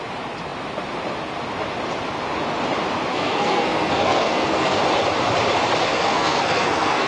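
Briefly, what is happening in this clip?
JNR cream-and-red limited-express electric train passing at speed, its wheels running over the rails with a regular clicking.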